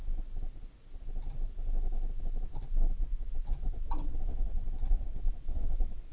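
Computer mouse clicking: about five short, sharp clicks spaced irregularly over a few seconds, over a low steady room hum.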